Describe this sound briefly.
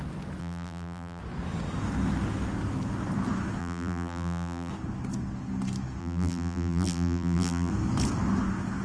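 Car running with a steady low hum and road noise.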